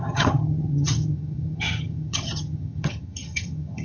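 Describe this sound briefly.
Light knocks and rustles of art supplies being laid on a wooden table.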